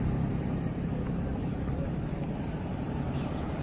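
Steady low rumble of a vehicle engine running.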